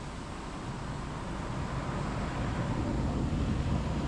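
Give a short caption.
A vehicle passing on the road.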